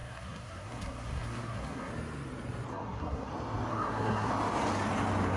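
Toyota Camry engine running at low speed as the car pulls away, with a swell of engine and tyre noise as it passes close by about four and a half seconds in.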